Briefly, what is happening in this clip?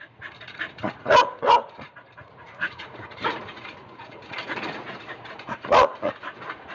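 Large dog barking loudly and repeatedly, in runs of short barks with brief pauses between them.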